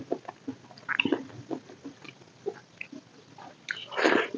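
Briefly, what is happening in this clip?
Close-miked eating sounds of curry and rice taken by hand: irregular wet chewing and lip smacks.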